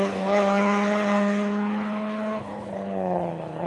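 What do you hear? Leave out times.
Rally cars' engines at high revs, a Citroën Saxo among them, the pitch climbing and dropping through gear changes.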